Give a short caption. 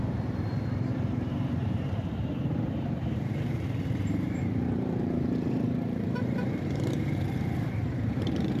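Dense road traffic close around: car and motorcycle engines running with steady road noise.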